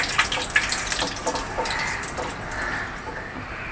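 Two dried red chillies frying in hot oil in a kadai, stirred with a wooden spatula: steady sizzling with many quick pops and crackles.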